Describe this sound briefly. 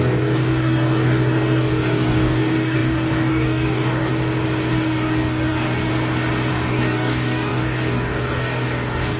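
Challenger self-propelled windrower's diesel engine running steadily under load as it mows hay, a constant low hum.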